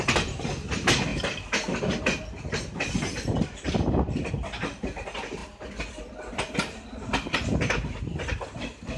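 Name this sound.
passing train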